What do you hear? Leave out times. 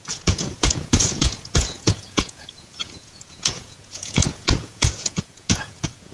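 Axe chopping into forest soil and roots to dig a pit.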